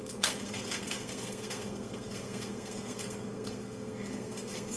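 Small plastic parts bag crinkling and crackling as fingers work it open to get the screws out, with a sharper crackle about half a second in. A steady low hum runs underneath.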